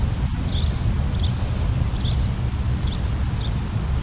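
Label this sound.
animal chirp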